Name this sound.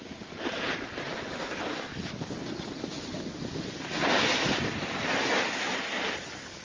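skis on snow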